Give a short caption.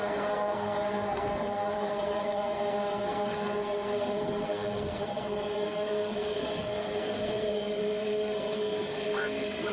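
A pack of small two-stroke racing outboard motors on stock outboard runabouts running flat out, several engine notes blending into one steady drone.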